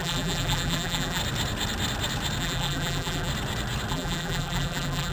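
Homemade spirit-lamp-heated Stirling engine running steadily, its crank, two connecting rods and aluminium flywheel turning with an even, rhythmic mechanical clatter.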